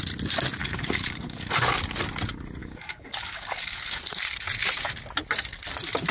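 A hooked king mackerel splashing and thrashing at the surface and being swung aboard a wooden boat, with irregular knocks and crackles throughout. A low steady hum underneath stops about two and a half seconds in.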